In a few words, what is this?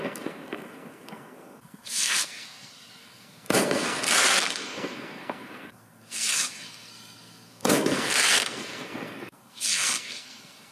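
firework rocket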